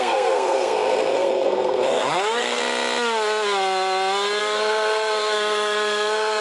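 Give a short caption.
Ported, timing-advanced Stihl MS 261 C two-stroke chainsaw at full throttle, cutting through a large square timber block.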